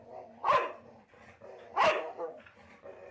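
Dog barking in play, three loud barks about a second and a half apart with another starting at the end: a dog inviting play.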